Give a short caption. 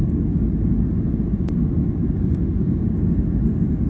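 Cabin noise inside a Boeing 737-800 taxiing: a steady, low rumble from its CFM56-7B engines at taxi power and its wheels rolling over the taxiway, heard from a window seat over the wing.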